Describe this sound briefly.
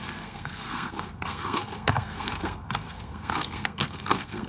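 Hands poking, pressing and kneading thick slime, making a dense run of irregular crunchy crackles and pops.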